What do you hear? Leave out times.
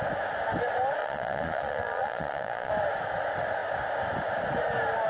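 Steady rushing noise inside a car cabin, heard through a phone's microphone, with faint, indistinct voices in the background.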